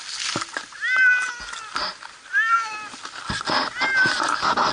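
A cat stranded in a tree meowing three times, about a second and a half apart, each call rising and then falling.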